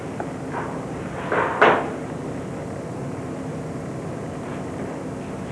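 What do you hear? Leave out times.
A large black board is handled and set up on a folding table, with a few knocks and thumps.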